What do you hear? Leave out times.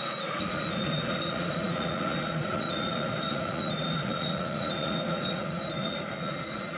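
Diesel air heater running over-fuelled with a steady roar, a 4 kW heater body pushed toward 8 kW that burns rich and makes heavy carbon monoxide. Over it, high-pitched gas-detector alarm tones sound for carbon monoxide and sulfur dioxide.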